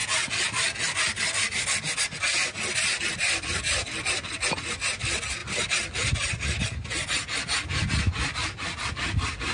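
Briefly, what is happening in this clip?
Fast, steady rubbing and scraping of a canvas and leather strap being worked by hand.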